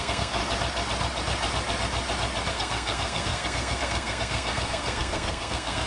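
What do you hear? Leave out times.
1979 Ford F-250's 351M V8 with a two-barrel Motorcraft 2150 carburetor idling steadily while it is being tuned. The engine is still running rich on the driver's side.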